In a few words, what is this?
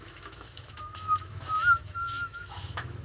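whistling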